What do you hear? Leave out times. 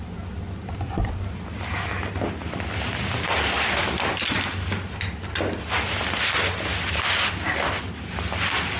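Collapsed frame of a lightweight pack-away camping chair being handled and packed into its fabric carry bag: continuous rustling of the fabric with irregular clicks and light knocks from the poles.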